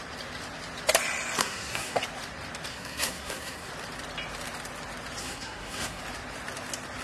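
A steady low machine hum, with a handful of sharp clicks and knocks from about one to two seconds in, as a handheld battery strapping tool and plastic strapping are handled.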